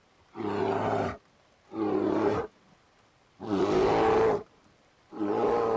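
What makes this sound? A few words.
bear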